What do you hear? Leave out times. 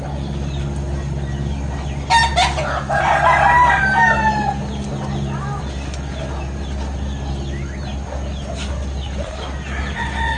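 Roosters crowing repeatedly.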